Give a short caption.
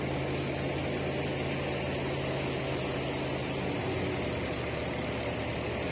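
Tractor engine running steadily, powering a wheat thresher, with the thresher's noise over the engine's low hum.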